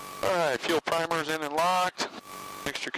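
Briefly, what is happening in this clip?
Men's voices over the aircraft's headset intercom. In the pauses there is a steady hiss with a thin, high, steady whine.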